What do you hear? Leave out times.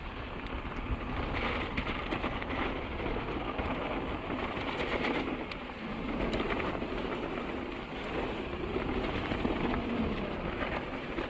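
Mountain bike riding down a rough trail: tyres rolling over rough ground, with frequent knocks and rattles as the bike goes over bumps. Wind rumbles on the microphone throughout.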